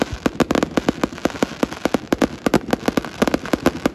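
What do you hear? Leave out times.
Fireworks barrage: many aerial shells bursting at once, a dense, unbroken volley of bangs and crackling that does not let up.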